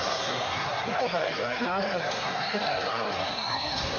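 Basketball game in a large gym: a ball bouncing on the wooden court and sneakers squeaking, under a steady babble of spectators' voices and calls.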